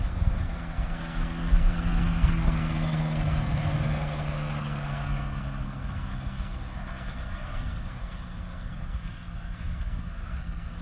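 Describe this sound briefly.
Microlight trike's engine and pusher propeller running as it rolls across grass.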